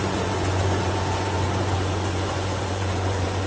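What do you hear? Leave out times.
Kubota rice combine harvester's diesel engine and threshing machinery running with a steady hum as it harvests.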